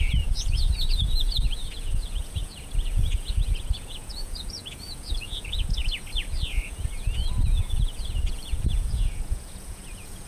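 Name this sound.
birds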